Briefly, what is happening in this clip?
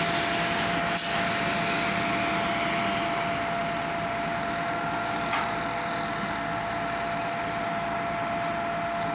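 Concrete pump truck running, its hydraulics whining steadily as the boom is folded.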